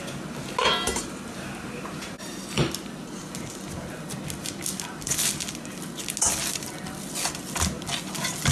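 Risen naan dough being pressed and folded by hand in a stainless steel bowl, with a few sharp knocks and clinks of the metal bowl. The loudest knock comes about half a second in with a short ring, others follow around two and a half and six and a half seconds in, and lighter taps near the end.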